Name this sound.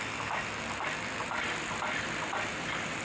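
sieve analyzer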